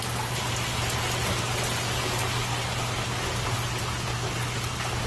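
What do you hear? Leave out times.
Steady rain falling.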